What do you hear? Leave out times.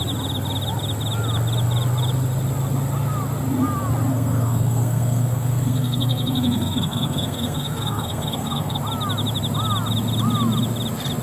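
Outdoor rural ambience.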